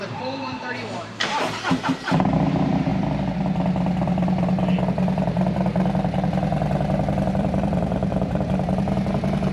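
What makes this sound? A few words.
motorcycle engine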